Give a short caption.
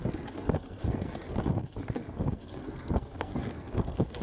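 Wind buffeting the microphone of a camera on a mountain bike riding a dirt trail, over the rumble of knobby tyres on dirt and stones. Frequent knocks and rattles come from the bike jolting over bumps.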